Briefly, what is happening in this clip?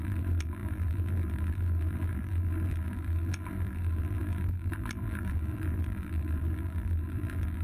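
Steady, loud wind rumble and road vibration picked up by a seat-post-mounted GoPro Hero 2 on a moving bicycle, with scattered small clicks and knocks from bumps in the pavement.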